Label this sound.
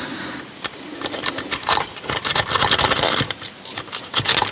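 lock pick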